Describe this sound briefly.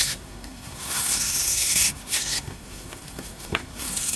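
A knife blade shaving thin layers off a bar of dry, crumbly soap, with a crunchy scraping sound.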